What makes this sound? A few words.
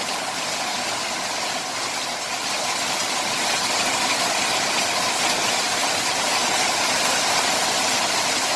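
rain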